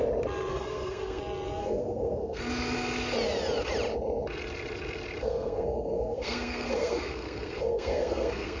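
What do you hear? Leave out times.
Small electric motors and gears of a radio-controlled model excavator whining as it works, in short runs that start, stop and rise and fall in pitch.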